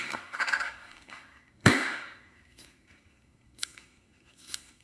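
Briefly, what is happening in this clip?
Scissors cutting open balloons stuffed with confetti.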